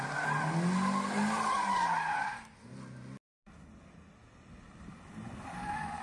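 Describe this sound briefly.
Mazda MX-5's four-cylinder engine revving up and down hard as the car is flung through tight turns, with its tyres squealing and skidding in the corners.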